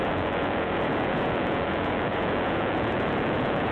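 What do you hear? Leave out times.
Off-road vehicle's engine running while riding.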